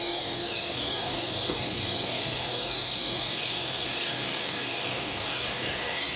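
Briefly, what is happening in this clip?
Sliding table saw running and cutting solid wood panels to size.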